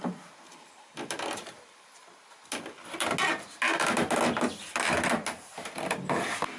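Irregular knocks, scrapes and rubbing as hands fit a wooden block against a car's metal door frame and rubber seal. A few short clatters come first, then a busier stretch of handling noise from about two and a half seconds in.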